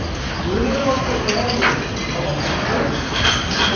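Cattle-barn background noise: indistinct voices with a few sharp clinks or knocks, such as the neck chains of tethered cattle.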